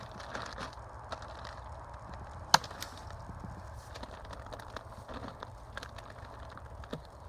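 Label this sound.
staple gun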